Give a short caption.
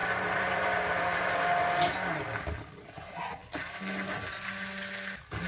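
Immersion (stick) blender running in a pot of cooked onion, peppers and broth, pureeing it into a sauce. The motor runs in long stretches, stopping briefly several times along the way.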